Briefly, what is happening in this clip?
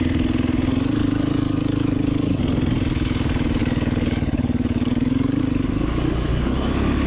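Dirt bike engine running continuously while being ridden, its pitch rising and falling with the throttle.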